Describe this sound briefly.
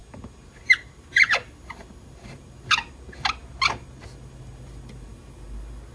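Squeaks from the wooden front knob of a Stanley No. 220 block plane being twisted down onto its stud: about six short squeaks, each falling in pitch. The squeak is the sign of a snug fit that won't come loose.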